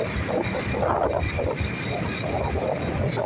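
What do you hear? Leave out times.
Road and engine noise from riding along in moving traffic, with wind buffeting the microphone.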